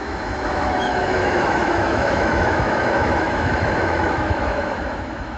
Soundscapes > Urban
A Tram driving by at high speed in Hervanta/Hallila, Tampere. Some car traffic or wind may be heard in the background. The sound was recorded using a Samsung Galaxy A25 phone